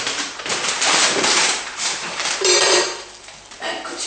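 Kitchenware clattering and scraping as a bowl and plate are handled beside a dough trough, in a string of short rustling knocks, loudest about three seconds in.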